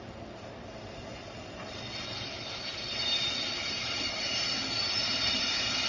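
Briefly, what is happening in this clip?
Several coupled Indian Railways electric locomotives running past, with the rumble of their wheels on the rails under a steady high whine of several tones.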